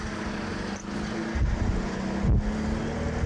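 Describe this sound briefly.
Road vehicle driving along a street, heard from on board: a steady engine hum and road noise with uneven low thumps.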